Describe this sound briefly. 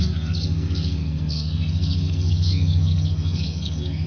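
Songbirds chirping and singing in short, high phrases.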